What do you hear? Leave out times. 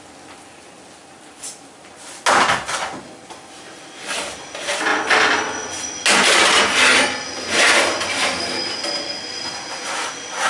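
Metal baking trays sliding in and out over the wire racks of an oven, scraping and clanking.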